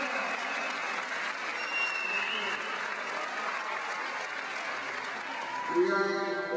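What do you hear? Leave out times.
Large audience applauding steadily, with scattered voices in the crowd.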